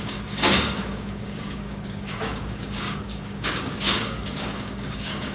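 Wire cage rattling and clinking as two young raccoons climb its bars and wrestle on its shelves: a few separate knocks and rattles, the loudest about half a second in, more near the end.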